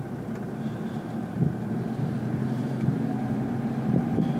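Car engine running steadily with road noise while driving, heard from inside the cabin.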